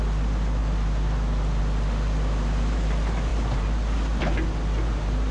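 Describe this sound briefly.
Excavator's diesel engine running steadily, heard from the cab, over rushing water pouring through a breached beaver dam on a concrete weir. A few short knocks come as the bucket works.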